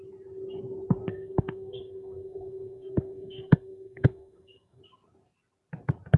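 Sharp taps and clicks of a stylus pen on a touchscreen while handwriting, some single and some in quick clusters, with a quick run of taps near the end. A faint steady hum underlies the first two-thirds, then stops.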